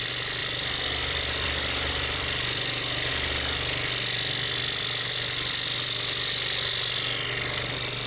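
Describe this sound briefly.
Craftsman scroll saw running steadily with a fine number 2 spiral blade reciprocating through wood, making a pilot internal cut.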